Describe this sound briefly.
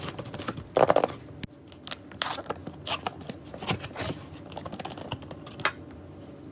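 Cardboard packaging being opened and unpacked by hand: irregular tearing, scraping and rustling of the cardboard box and plastic wrap, with scattered sharp clicks and taps.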